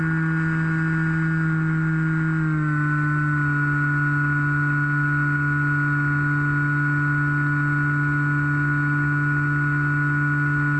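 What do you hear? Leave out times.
Electric motor and propeller of a Skywalker FPV model plane in flight, heard from its onboard camera: a steady buzzing whine with a hiss of rushing air beneath.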